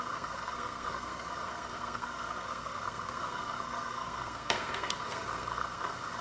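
A compact disc set down on a hardwood floor: a sharp click about four and a half seconds in, followed quickly by two lighter taps, with two faint ticks near the end. A steady hiss runs underneath.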